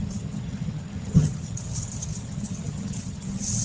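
Mostly quiet: faint rustling of a cloth rubbing a small dog's paws, with one soft thump about one and a half seconds in.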